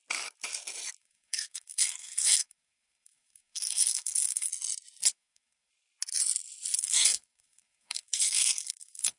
Sound effects > Objects / House appliances
Glass Shards - Scratching Ice
The sound of several small panes of glass scratching and grinding against one another. Could be used for characters interacting with glass, ice, statues, climbing a wall, or just carving something.
archeology, chipping, climbing, digging, freezing, frozen, glass, grind, grinding, ice, icy, mining, petrification, petrify, rock, sanding, scrape, scraping, scratch, scratching, scratchy, statue